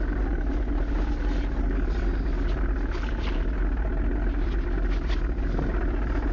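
Steady low rumble of a small motorboat under way: its motor running and wind buffeting the microphone, blended into one even drone, with a few faint clicks.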